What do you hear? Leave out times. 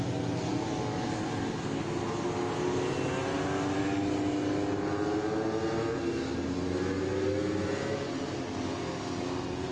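Honda RC30 racing motorcycle's V4 engine at full throttle on a circuit. Its note climbs through the gears, dropping briefly at each upshift.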